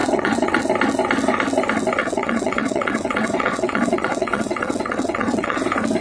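Home-built pulse-driven flywheel motor, its magnet flywheel of almost 60 pounds, spinning up under its driver circuit and giving a faint, even ticking about five times a second.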